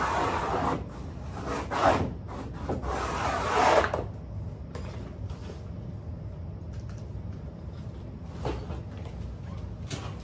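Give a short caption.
Wallpaper seam roller rubbing along a freshly double-cut grasscloth seam in three short passes, with a couple of light knocks before it and a steady low hum underneath.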